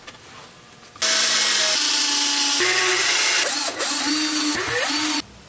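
A small electric power tool starts about half a second in and runs for about four seconds, its motor pitch shifting and rising in places, then stops abruptly.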